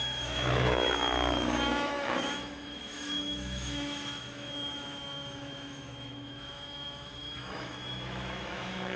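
Electric Mikado Logo 600 RC helicopter flying: rotor noise with a steady high motor whine, loudest as it passes close about half a second in and with pitch sweeping as it manoeuvres, then fainter as it climbs away.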